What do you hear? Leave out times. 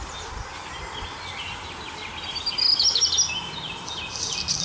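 A songbird singing three phrases, each a fast trill of repeated notes ending in a quick falling flourish.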